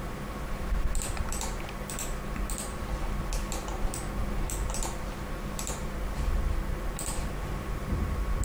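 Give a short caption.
Computer mouse clicking: scattered, irregular single clicks as points are picked on screen, over a faint steady electrical hum.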